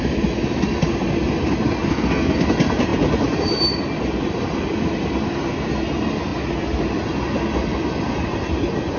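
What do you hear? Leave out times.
Freight train cars (tank cars, a gondola and a centerbeam flatcar) rolling steadily past at a grade crossing, with a rumble and wheels clattering over the rail joints.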